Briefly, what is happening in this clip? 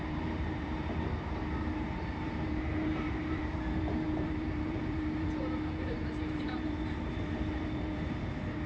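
Running noise inside the motor car of a JR E531 series electric train slowing from about 120 to 90 km/h: steady wheel-on-rail rumble with motor and gear tones that fall in pitch as the train slows.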